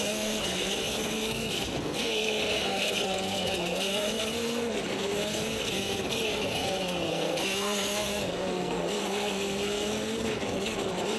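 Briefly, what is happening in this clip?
Racing kart engine heard from on board, revving up and down as the kart laps.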